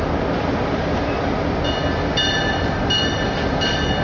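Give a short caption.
Ferromex EMD diesel road-switcher locomotives rumbling past close by, their engines running steadily.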